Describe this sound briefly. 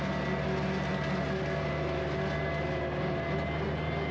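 Kubota 2150 compact tractor's diesel engine running at a steady speed.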